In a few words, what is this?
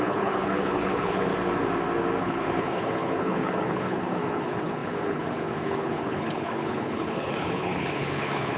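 siren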